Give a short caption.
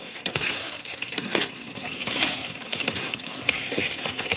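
Ground chicken in a thin sauce bubbling at a boil in a cast iron skillet as a cornstarch slurry thickens it, with a plastic spatula stirring and scraping through it; faint crackling and small clicks.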